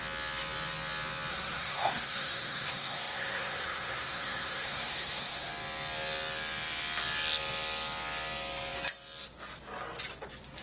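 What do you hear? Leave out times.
Corded electric dog-grooming clippers with a #10 blade running with a steady motor hum as they shear a dog's matted coat.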